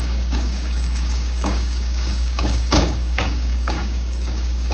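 Metal spoon stirring chili flakes, onion and garlic in hot oil in a wok, with scattered clicks of the spoon against the pan over a steady hiss and a low hum. The pan has just come off the flame, and the oil is still cooking in its own heat.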